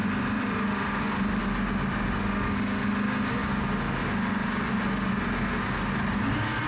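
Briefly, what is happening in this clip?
Boat engines running under way, their pitch rising and falling several times, over a steady rush of water and wind.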